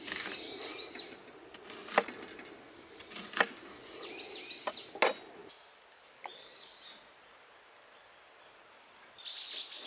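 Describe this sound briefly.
Wild birds calling and chirping in short, high, repeated phrases.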